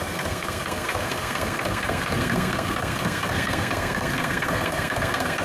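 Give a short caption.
Farm tractor's diesel engine running steadily with a rapid, even firing beat as it pulls a disc harrow through ploughed soil.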